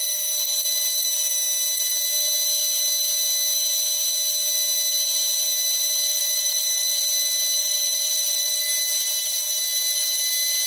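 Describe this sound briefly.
Small high-speed electric drill with a fine bit running with a steady high whine while drilling out window holes in a model.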